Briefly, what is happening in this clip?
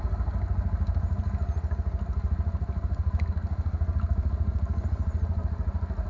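A steady, low engine-like drone with a fast, even pulse.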